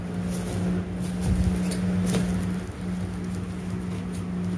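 Soft rustling and patting of a fabric barber's cape as hands unfold and smooth it flat on a table, over a steady low hum.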